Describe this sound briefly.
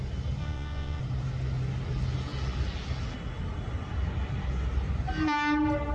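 Freight train of twin WCAG-1 electric locomotives and loaded BOXN wagons crossing a steel girder bridge, giving a steady low rumble.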